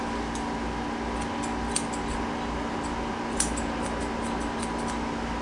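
Grooming shears snipping a dog's facial hair in short, scattered cuts, over a steady low hum. A brief low murmur is heard at the very start.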